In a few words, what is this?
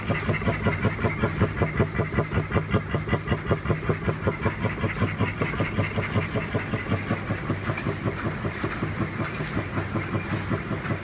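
stationary engine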